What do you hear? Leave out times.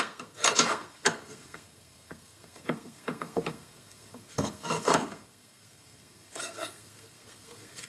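Irregular metallic clinks, taps and scraping as a pry bar levers the steering column coupling up onto the input shaft of a Mercedes-Benz 560SL's power steering gearbox, in scattered bursts with gaps between them.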